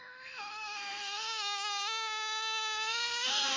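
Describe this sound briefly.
Black-and-white cat meowing up at the camera.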